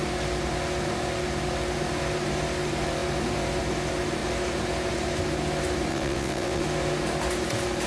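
Tilt-head stand mixer running steadily on its low stir setting, beating pound cake batter as flour is added in. A few light clicks near the end.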